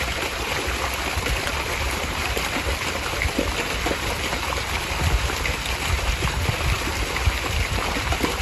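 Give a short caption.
Two vertical jet fountains spraying water that falls back and splashes into a pool: a steady, even patter of falling water.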